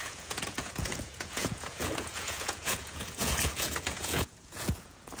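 Rustling of nylon hammock fabric and a puffy jacket, with irregular small knocks, as a boot is pulled on and a person climbs out of a hammock.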